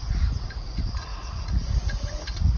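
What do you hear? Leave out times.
Insects chirring steadily in the background, a constant high drone, with faint low rumbles and a few small clicks.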